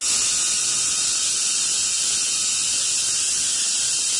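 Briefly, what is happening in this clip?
Spark-gap Tesla coil running: a steady high hiss of electrical discharge, with purple corona glowing at a wire tip.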